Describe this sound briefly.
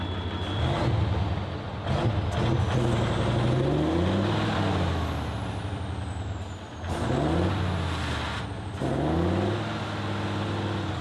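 Heavy 6x6 trial truck's diesel engine running under load and revving.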